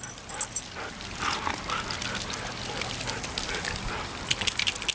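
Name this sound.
dog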